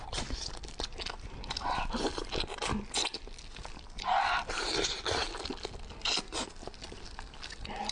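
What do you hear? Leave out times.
Close-miked eating of braised pig's trotters: wet chewing, biting and lip smacks as skin and meat are pulled off the bone, with a constant run of sharp mouth clicks.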